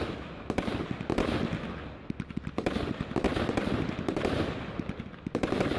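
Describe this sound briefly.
Brothers Pyrotechnics 'The Big Show' Category 3 combination Roman candle firing.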